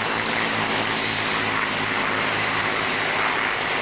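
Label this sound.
jet aircraft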